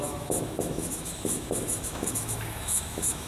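Marker pen writing on a whiteboard: a run of short, faint, scratchy strokes with a few light taps of the tip on the board.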